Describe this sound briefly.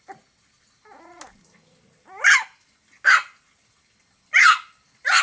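Shih tzu puppy barking.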